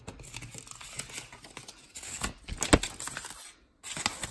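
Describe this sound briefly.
Paper rustling and crinkling as a folded instruction booklet is handled and its pages flipped, with a few sharper snaps of paper among irregular rustles.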